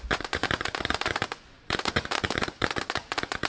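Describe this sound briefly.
A 380-shot roman candle firework firing in rapid succession: a dense stream of sharp launch shots, one on top of the next.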